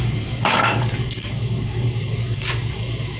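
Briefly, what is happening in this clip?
Fresh lily bulb scales snapped and peeled apart by hand, giving small irregular crisp clicks and crackles.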